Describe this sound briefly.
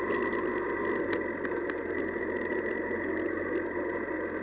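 A Honda CL175's small air-cooled parallel-twin engine running steadily.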